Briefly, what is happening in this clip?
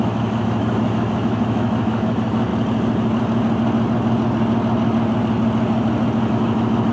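Engine of a Northwest 80D crawler crane running steadily as it works.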